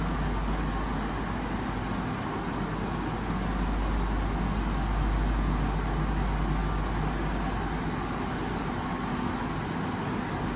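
Steady drone and hiss of running industrial machinery, even and unbroken throughout, with a high hiss over a low rumble.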